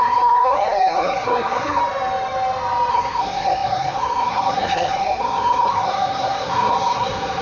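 Japanese emergency-vehicle sirens: an ambulance's two-tone 'pii-poo' siren stepping between a high and a low note about every two-thirds of a second, over fire engines' wail sirens slowly rising and falling.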